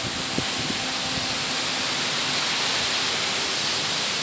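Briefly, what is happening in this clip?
A waterfall rushing over stepped rock ledges close by: a steady, loud noise of falling water.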